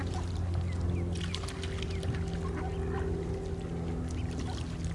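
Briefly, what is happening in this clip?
Ducks and geese calling on a lake, short scattered calls over a steady low hum.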